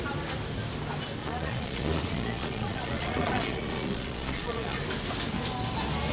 Girl having fun with tongue twisters!